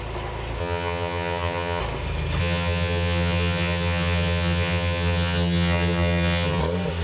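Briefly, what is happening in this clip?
Skoda Felicia pickup's engine idling through a cheap home-made exhaust, revved up and let fall back several times.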